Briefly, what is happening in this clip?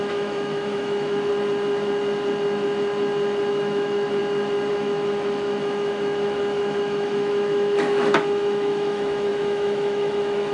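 HP LaserJet MFP M140w laser printer running a steady motor whine while it initializes a newly installed toner cartridge.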